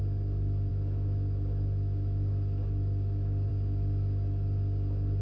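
Refrigerator hum from a processed field recording: a loud, steady low drone with several steady higher tones layered over it and a faint high whine.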